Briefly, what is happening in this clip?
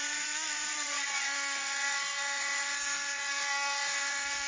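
A cordless multi-tool drill with a reciprocating-saw attachment cuts through a wooden board: a loud, steady motor whine over the blade's rasping.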